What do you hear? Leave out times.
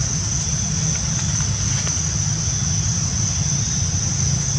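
Steady high-pitched drone of insects, with a steady low rumble underneath and a few faint brief sounds.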